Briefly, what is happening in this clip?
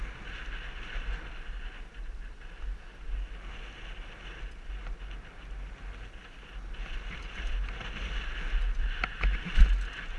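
Helmet-camera audio of a mountain bike riding down a rough gravel and dirt trail: wind rushing over the microphone, tyres rumbling on the ground, and the bike's chain and frame rattling and knocking over bumps.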